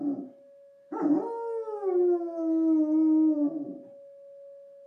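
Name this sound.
dog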